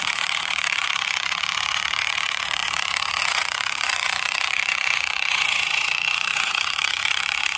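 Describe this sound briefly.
Small electric gear motors of toy RC vehicles whirring steadily under load.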